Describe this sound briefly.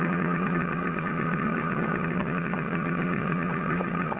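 Motorcycle engine running steadily as the bike carries two riders off along a forest track.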